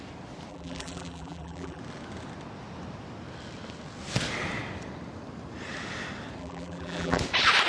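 Surf breaking on the shore and wind on the microphone, a steady rushing that swells several times. A sharp crack comes a little past halfway, and a louder rush near the end.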